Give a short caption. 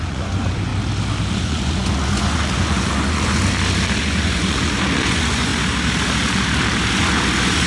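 A de Havilland Dragon Rapide twin-engine biplane taxiing, its two propeller engines running steadily at low power and growing a little louder as it comes closer.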